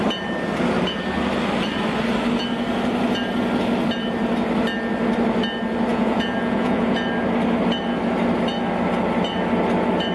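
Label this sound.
locomotive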